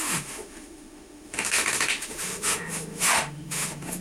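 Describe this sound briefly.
Cat yowling at a dog in a standoff.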